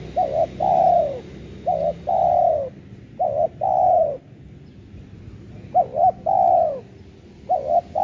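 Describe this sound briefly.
Spotted dove (tekukur) cooing steadily: a long run of loud coos in twos and threes, each note falling slightly in pitch, with short pauses between phrases.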